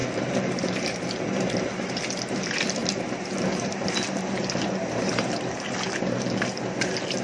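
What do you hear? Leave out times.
A hand squishing and mixing raw prawns with chili powder and ginger-garlic paste in a steel plate: wet squelches and light irregular clicks and scrapes against the steel, over a steady hum.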